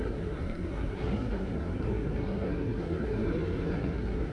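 Wind rushing steadily over the microphone while a motorcycle cruises at road speed, its engine running underneath.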